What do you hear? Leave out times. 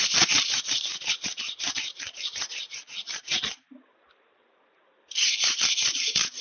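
A steel kitchen knife blade scraping on wet sandpaper as it is sharpened, its edge dull. A few light scrapes and taps come first.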